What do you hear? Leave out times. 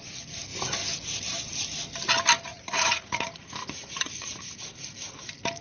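Steel wool scrubbing a small sheet-metal engine fuel tank on wet paving while a garden hose sprays water over it.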